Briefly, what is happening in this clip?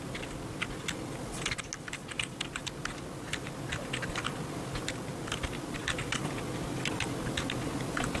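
Computer keyboard typing in irregular clicks.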